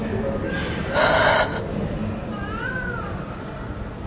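A woman's grief-stricken cry: a sharp, gasping sob a little over a second in, then a short whimper that rises and falls in pitch near three seconds.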